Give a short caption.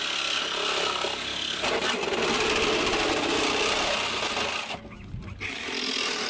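DeWalt 36-volt cordless reciprocating saw cutting through a car's sheet-metal body.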